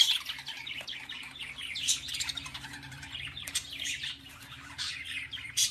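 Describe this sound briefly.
Small parrots in an aviary, lovebirds among them, chirping and squawking in a dense run of short, sharp, high calls.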